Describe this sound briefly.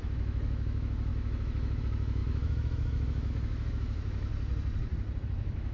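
Yamaha Ténéré 700's parallel-twin engine, fitted with an Akrapovic exhaust, running under way as the motorcycle is ridden, its pitch shifting a few times as the revs change.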